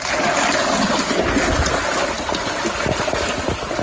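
A swarm of catfish thrashing at the surface as they feed on thrown-in food scraps: steady churning water full of many small, overlapping splashes.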